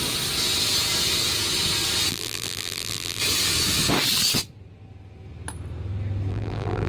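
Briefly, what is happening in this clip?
Steady hiss of compressed air from an air hose feeding a truck tyre's inner tube.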